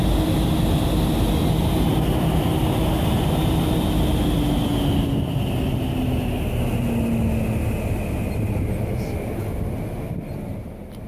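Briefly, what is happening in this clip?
The fans of a mobile vertical wind tunnel run with a loud rush of air and a steady whine.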